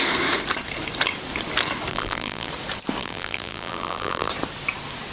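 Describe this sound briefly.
Soft mouth sounds.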